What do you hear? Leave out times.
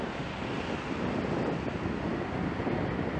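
Steady rush of wind over a moving camera's microphone on a road ride, mixed with the noise of traffic passing on wet tarmac.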